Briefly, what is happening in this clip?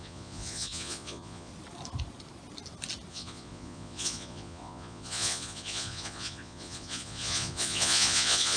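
Thin plastic bag crinkling and rustling as it is wrapped around a dye-soaked mask, in several spells.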